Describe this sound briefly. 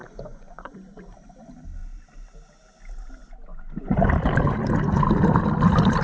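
Underwater exhaust bubbles from a scuba diver's open-circuit regulator, one burst of gurgling rush with each exhaled breath.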